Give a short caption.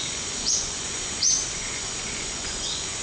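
Outdoor ambience of a steady high insect drone.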